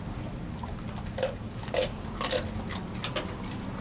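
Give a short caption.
Dogs chewing and crunching food from a stainless steel bowl: irregular crunches and clicks, some sharper than others, over a steady low hum.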